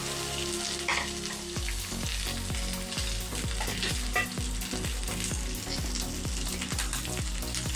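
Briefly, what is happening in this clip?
Shredded cabbage sizzling as it fries in a little oil in a pan.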